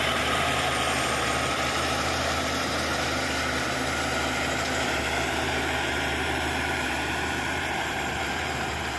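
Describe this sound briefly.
Caterpillar D6G crawler bulldozer's diesel engine running loud and steady as the machine pushes wet soil.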